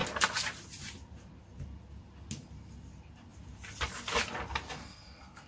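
Large sheet of paper rustling as it is flipped over and smoothed flat by hand: a short rustle at the start and another about four seconds in, with a light tap near the end.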